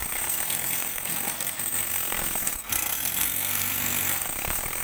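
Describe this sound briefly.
Handheld electric demolition hammer (jackhammer) hammering steadily as it chisels into the hard floor of a trench.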